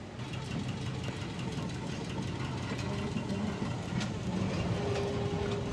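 Two-car train of vintage electric interurban cars approaching on the track, its running sound growing louder. A steady whine joins about four and a half seconds in.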